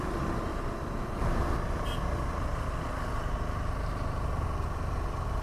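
KTM 390 Adventure's single-cylinder engine running steadily under load as the motorcycle climbs a steep hill road, heard from on the bike.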